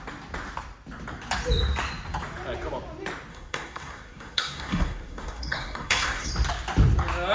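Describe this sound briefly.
Table tennis rallies: the celluloid ball clicking repeatedly off the table and the rubber-faced bats, with several louder thuds among the hits.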